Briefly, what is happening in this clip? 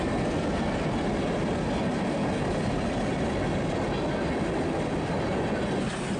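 Loaded manifest freight cars (tank cars, covered hoppers and boxcars) rolling past at track speed: a steady rumble with the clatter of steel wheels over the rails.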